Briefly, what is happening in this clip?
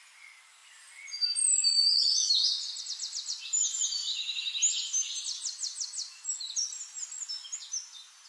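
Small birds chirping in quick, high trills, in several runs after a quieter start.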